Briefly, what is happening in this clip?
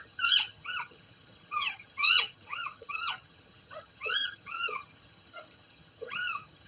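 Two-day-old Border Collie puppies squealing.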